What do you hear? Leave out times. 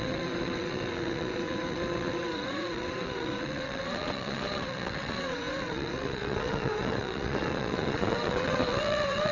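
Whine of a quadcopter's motors and propellers, heard close up from a camera mounted on the quad.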